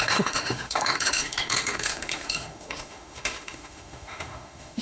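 Crockery and eating utensils clinking as dishes are cleared from a finished meal: a quick run of light clinks and knocks that thins out to a few scattered ticks.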